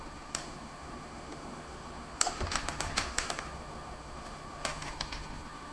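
Computer keyboard and mouse clicks while working in modelling software: a single click early on, then a quick run of clicks between about two and three and a half seconds in and a few more near the end, over a faint low hum.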